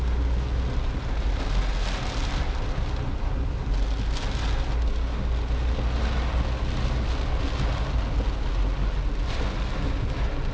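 Heavy rain falling on a moving car's windshield and roof, heard from inside the cabin, over a constant low rumble of the car on the wet road. The hiss swells and eases every second or two.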